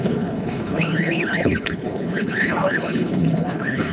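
Conventional slow-pitch jigging reel cranked hard against a heavy fish, a grouper, with a squeak that rises and falls about once a second as the handle turns, over wind on the microphone. One sharp click partway through.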